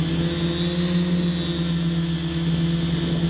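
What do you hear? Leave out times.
Quadcopter's electric motors and propellers humming steadily in flight, picked up close by the camera on board, with a thin high whine over a low, even tone.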